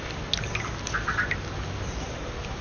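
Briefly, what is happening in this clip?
Wet fresh herb stems being snapped and their leaves stripped off by hand, making irregular small snaps and crackles, with water dripping from the greens into a basin.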